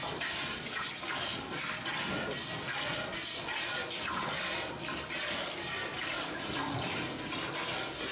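Cow being milked by hand: jets of milk squirting into a steel pot in quick repeated hisses, about one every half-second to second as the hands pull the teats in turn.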